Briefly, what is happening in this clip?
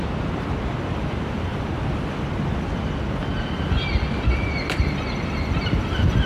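Steady outdoor city background hum.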